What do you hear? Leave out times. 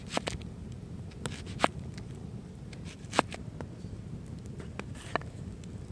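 Knife cutting carrot and red pepper on a split-wood board.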